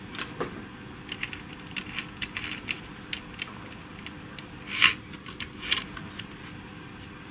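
Light, scattered clicks and taps of a partly disassembled aircraft engine temperature indicator's metal chassis and wiring being handled and turned over in the hands. The loudest click comes about four and a half seconds in.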